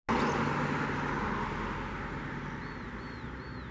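A road vehicle passing close by, its noise loud at first and fading away steadily; three short high chirps near the end.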